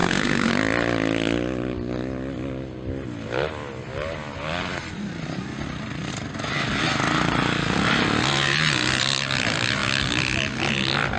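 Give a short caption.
Motocross dirt bikes racing, their engines revving up and down with gliding pitch. The sound swells louder several times as bikes pass close.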